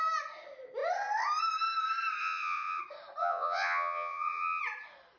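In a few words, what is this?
singing voice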